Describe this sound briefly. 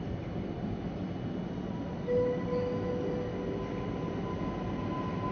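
Electric multiple unit passenger train rolling into the platform, a steady low rumble.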